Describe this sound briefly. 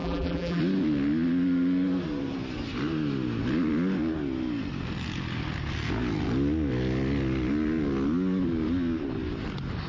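Husqvarna FC450's single-cylinder four-stroke motocross engine revving up hard and backing off over and over.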